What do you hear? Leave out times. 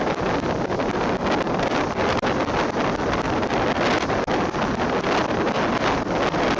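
Strong wind buffeting a phone's microphone in a steady loud rumble, mixed with the wash of storm waves breaking against a breakwater and rocks.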